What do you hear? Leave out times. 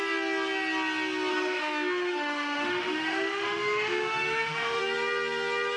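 Federal Signal Thunderbolt 1000AT civil defense siren sounding loudly through its large horn in a wail.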